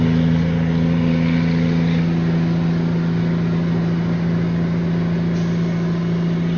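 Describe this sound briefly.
Caterpillar 3406E inline-six diesel of a Peterbilt 379 pulling steadily under load, heard from inside the cab.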